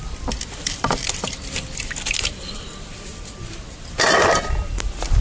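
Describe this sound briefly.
Wet drumstick (moringa pod) pieces dropped by hand onto a stainless steel plate, clattering with a short metallic ring.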